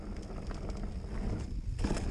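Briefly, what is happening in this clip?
Wind buffeting an action camera's microphone as a mountain bike rolls along a dirt trail, with knocks and rattles from the bike going over bumps.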